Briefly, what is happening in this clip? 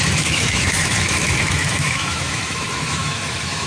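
Model trains running on the layout's track: a steady rumble of motors and wheels that swells and fades several times as trains pass near.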